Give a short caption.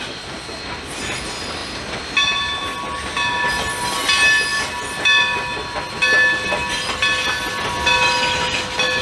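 Steam-hauled freight train rolling past, with wheels clicking over the rails and a high metallic squeal coming and going.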